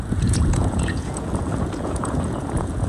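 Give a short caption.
Cooking oil poured in a steady stream into a frying pan over a wood fire, with scattered crackles from the burning wood and wind rumbling on the microphone.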